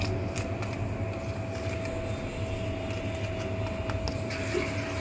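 A steady machine hum with a thin, steady whine runs throughout. A few faint light ticks come from a steel spoon spreading ghee on a roti on a steel plate.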